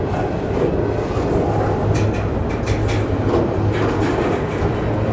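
Double-stack intermodal freight train's well cars rolling past close by: a steady rumble of steel wheels on the rails with a constant low hum, and a few sharp clicks about two to four seconds in.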